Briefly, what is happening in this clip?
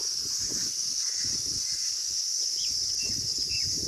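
A steady high drone of insects chirring in the field, over irregular low gusts of wind buffeting the microphone.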